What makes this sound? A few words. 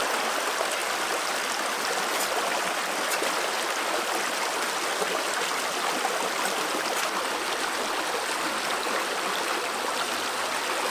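stream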